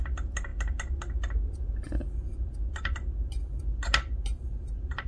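Quick, irregular light clicks and taps of a clear plastic container being handled and tapped while pastel dust is worked out of it, with one sharper tap about four seconds in.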